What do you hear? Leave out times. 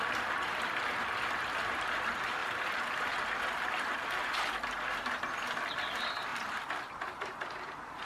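Small electric motors of a radio-controlled amphibious toy boat whirring as its foam-ball wheels churn in shallow water, struggling to climb the slippery slope out of the water for lack of motor power.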